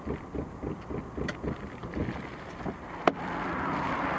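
Inside a moving car: engine and road noise with buffeting wind. A single sharp click a little over three seconds in, after which a rushing noise grows steadily louder.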